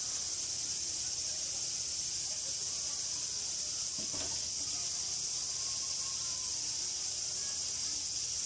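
Steady high-pitched insect chorus shrilling without a break.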